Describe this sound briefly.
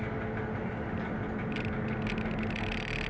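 Class 750 'brejlovec' diesel locomotive heard from its cab.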